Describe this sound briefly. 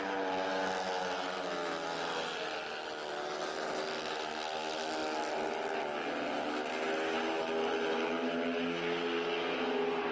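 Speedway motorcycles racing, their 500 cc single-cylinder methanol engines running hard, several engines heard at once with their pitch rising and falling as they go round the track.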